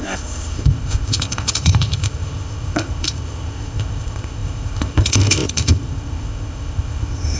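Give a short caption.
Adjustable wrench working the metal fittings of the faucet's water supply lines under a kitchen sink: irregular metal clicks and knocks as the connections are loosened, over a steady low hum.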